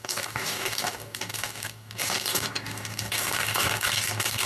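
Packaging being opened by hand: irregular crinkling and crackling that grows busier in the second half, with the loudest crackle near the end.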